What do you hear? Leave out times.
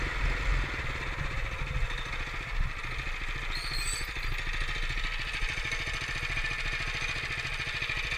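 Small off-road vehicle engine running during a trail ride.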